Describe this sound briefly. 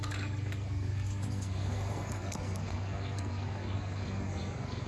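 Street traffic: a steady low engine hum from a road vehicle, with a few faint clicks.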